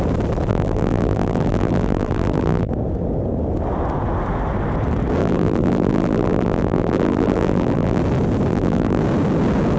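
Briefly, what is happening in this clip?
Loud, steady rush of freefall wind buffeting the camera microphone.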